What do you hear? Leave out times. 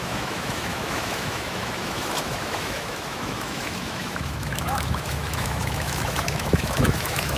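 Shallow surf washing over a sandy beach, a steady rush of water noise.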